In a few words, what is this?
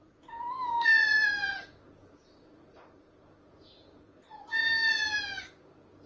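cat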